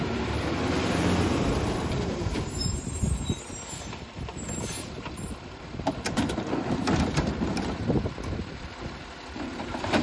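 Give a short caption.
Heil MultiTask side-loader garbage truck pulling up and working the curb: its engine rises and falls in several surges while the automated arm lifts and dumps wheeled carts into the hopper, with knocks and bangs of the plastic carts.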